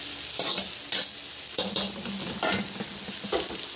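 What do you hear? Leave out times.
Raw chicken liver and onions sizzling in a hot wok, with a steady hiss, while being stirred: a utensil scrapes and clicks against the pan several times.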